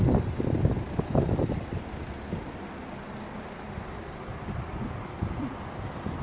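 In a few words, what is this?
outdoor ambience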